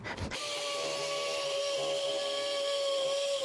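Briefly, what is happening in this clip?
Makita cordless hammer drill in hammer-drill mode, boring holes in concrete with a 3/8-inch masonry bit.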